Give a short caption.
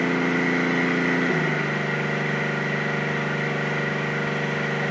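Brushless DC servo motor running under field-oriented current control, giving a steady whine of several tones.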